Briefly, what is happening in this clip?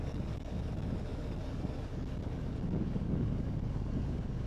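Motorcycle under way: engine running steadily with wind noise on the microphone, mostly low in pitch.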